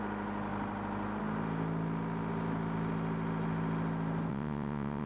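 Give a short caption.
Detroit Diesel two-stroke engine powering a circular sawmill, just started and running steadily as it spins up the saw blade.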